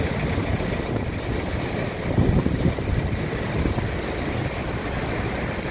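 Queued cars idling and creeping through a roundabout, a steady low engine and tyre rumble. Wind buffets the phone's microphone in low gusts, strongest at the start and about two seconds in.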